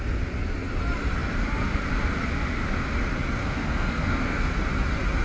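Steady roar of a military transport plane's engines and rushing air, heard inside the cabin in flight.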